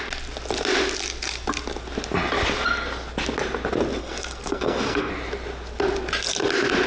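A blake-stitched leather outsole being pried and torn off a worn boot with pincers: irregular creaking, crackling and tearing with sharp snaps as the sole comes away.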